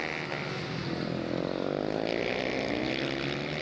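Several supermoto race motorcycles with single-cylinder four-stroke engines revving through a bend. The engine pitch dips as they brake, then climbs again as they open the throttle.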